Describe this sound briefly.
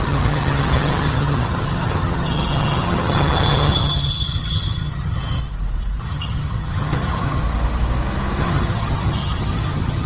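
JCB backhoe loader's diesel engine running under load, its pitch rising and falling as the front bucket pushes and levels sand.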